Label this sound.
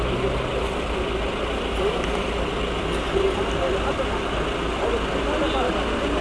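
rooster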